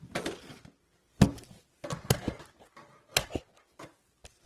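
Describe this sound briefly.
Irregular knocks, thumps and rustling close to the microphone: a phone being handled and rubbed against clothing.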